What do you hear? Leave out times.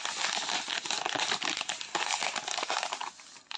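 Foil-lined plastic snack bag of shrimp chips crinkling in long stretches as it is handled and torn open.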